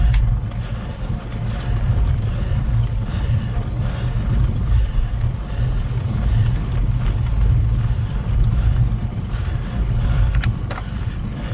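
Wind buffeting and road rumble on a bicycle-mounted camera's microphone during a slow, steep climb: an uneven low rumble with scattered light clicks and rattles.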